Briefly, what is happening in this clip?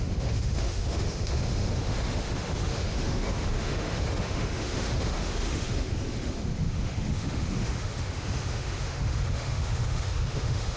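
Wind buffeting the GoPro's microphone on a fast toboggan descent, a steady rumbling rush, mixed with the hiss of the sled's runners sliding over packed snow.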